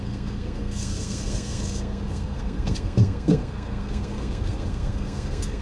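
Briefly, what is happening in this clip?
A boat's outboard motor running steadily at low speed, an even low hum, with a hiss of water that comes and goes and a few sharp knocks.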